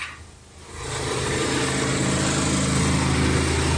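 Kitchen fan running with a steady low hum and a hiss above it; the sound dips briefly just after the start, then builds back.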